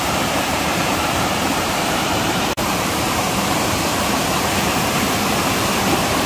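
Small waterfall pouring over rock ledges into a pool: a steady rush of falling water.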